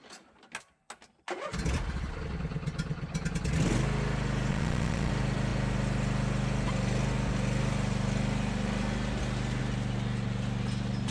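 Riding lawn tractor's small engine cranked about a second in, catching after a couple of seconds of ragged turning over, then running steadily as the tractor pulls away. A few light clicks and knocks come before the start.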